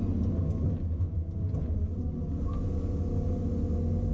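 A log loader's diesel engine runs steadily under load, heard from inside the cab, while its hydraulic boom and grapple swing.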